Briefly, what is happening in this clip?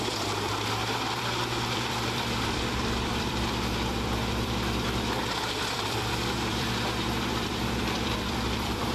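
Truck-mounted NOREMAT wood chipper running steadily under load as its crane grapple feeds whole logs into the infeed: a heavy engine drone over the din of the chipping, the engine note dipping briefly and recovering a few times.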